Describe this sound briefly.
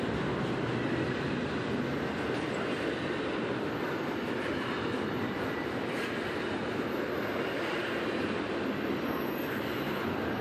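Union Pacific double-stack container train rolling past close by: a steady, loud rumble and clatter of steel wheels on rail.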